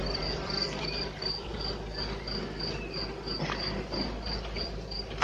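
A cricket chirping in a steady high-pitched pulse, about three to four chirps a second, over a faint hum of honeybees from the open hive. A couple of light clicks come as the wooden frames are handled.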